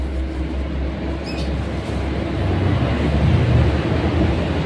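Road traffic going past, with a motor vehicle's engine rumble swelling louder in the second half.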